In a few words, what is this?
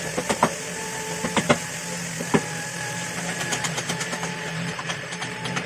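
woodworking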